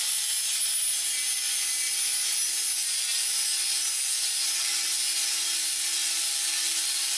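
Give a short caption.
Handheld angle grinder with a flap disc running at full speed.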